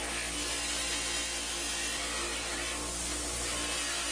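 Bench grinder spinning a grey abrasive wheel with a steel screwdriver blade pressed against it: a steady motor hum under the hiss of the metal being ground, the hiss swelling and easing a couple of times as the pressure changes.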